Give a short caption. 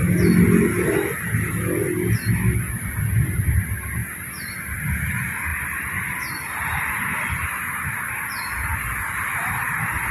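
Street ambience.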